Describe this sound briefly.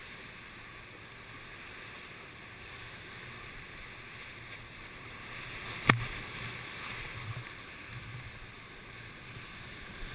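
Whitewater of a class V river rapid rushing steadily around a kayak.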